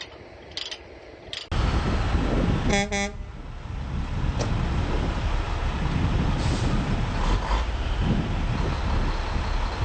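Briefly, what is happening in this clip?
Heavy diesel trucks running close by, a semi tractor and a heavy wrecker, giving a loud, steady engine rumble.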